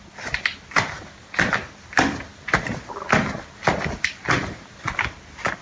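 Shoes treading on a painting done on a sheet of cardboard: a series of short steps, a little under two a second.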